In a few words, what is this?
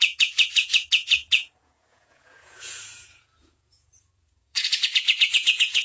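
bulbul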